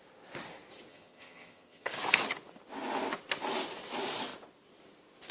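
Paper rustling and handling noise in several short bursts, starting about one and a half seconds in, as sheets on a table are moved about.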